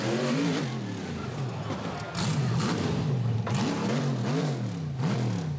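Polaris RZR buggy's engine revving hard up and down, about twice a second, on a steep rock climb, louder from about two seconds in, with a few sharp knocks mixed in.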